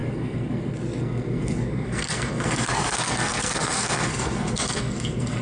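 Paper takeout bag rustling and crinkling as it is grabbed and lifted, starting about two seconds in, with many sharp crackles. Under it a steady low hum from a kitchen refrigerator.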